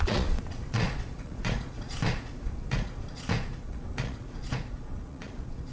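An even series of sharp knocks, about one every two-thirds of a second, growing fainter over the last few seconds.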